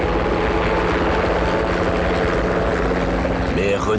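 A helicopter hovering, its rotor and engine running with a loud, steady, fast-beating drone.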